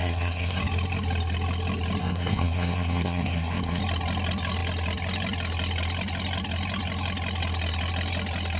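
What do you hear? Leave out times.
Volvo Penta 5.0 SX marine engine, a Ford-based 302 small-block V8, running steadily at idle.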